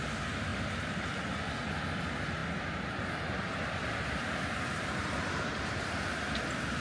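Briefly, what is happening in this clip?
Steady low rumble of city traffic.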